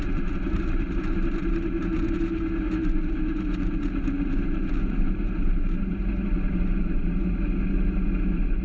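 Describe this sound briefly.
Turbocharged 2332 cc air-cooled VW flat-four running steadily at low revs as the car rolls along slowly.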